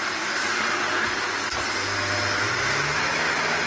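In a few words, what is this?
vacuum cleaner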